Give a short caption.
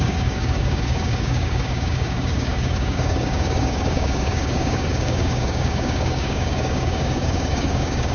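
Helicopter in flight: a steady low rotor throb with a constant whine above it.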